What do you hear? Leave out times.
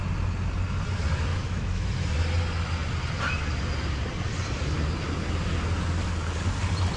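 Pickup truck engine running at low revs as the truck reverses a boat trailer slowly down a ramp, a steady low hum.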